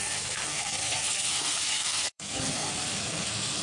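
Julienned carrots and green peas sizzling in oil in a pan: a steady, bright frying hiss. It cuts out for a moment about two-thirds of the way through and comes back a little quieter.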